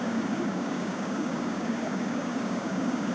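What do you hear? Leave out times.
Steady rush of water pouring down a small concrete weir step into a channel, a constant low rushing noise with no let-up.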